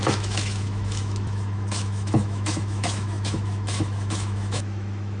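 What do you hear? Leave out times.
Kitchen knife shredding cabbage on a wooden cutting board.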